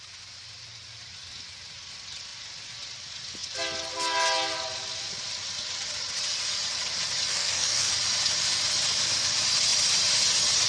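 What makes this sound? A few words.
freight train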